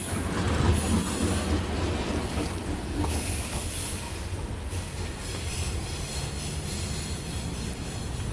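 Steel wheels of the last loaded coal hopper cars rumbling past on the rails with a high-pitched wheel squeal, the sound dying away steadily as the end of the train rolls off around the curve.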